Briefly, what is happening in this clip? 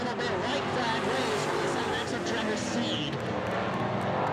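A pack of dirt-track stock cars racing around the oval, their engines running hard together and rising and falling in pitch as they go through the turns.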